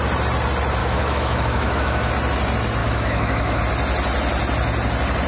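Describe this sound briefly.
Tractor-driven wheat thresher running under load as wheat sheaves are fed in: the tractor's diesel engine and the threshing drum make a steady, loud drone with a constant rushing whir.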